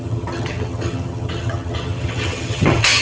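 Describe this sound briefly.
Soft clicks and short rustles of laundry being handled at a front-loading washing machine.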